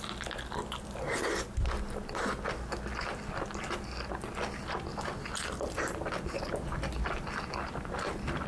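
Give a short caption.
A person biting and chewing stir-fried kimchi with soft tofu: a steady run of short, crisp crunches from the crunchy kimchi.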